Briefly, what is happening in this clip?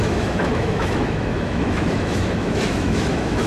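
Freight cars (covered hoppers, boxcars and tank cars) rolling past: a steady rumble of steel wheels on rail with clickety-clack over the rail joints.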